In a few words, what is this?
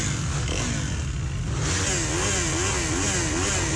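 dirt bike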